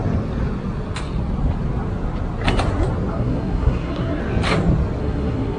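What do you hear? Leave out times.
Scrap wood and cardboard being thrown into a dump truck's bed.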